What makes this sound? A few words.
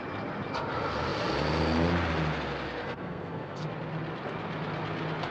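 car engine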